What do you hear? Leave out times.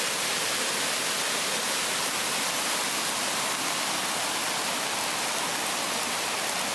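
River Braan in spate, swollen after two days of heavy rain.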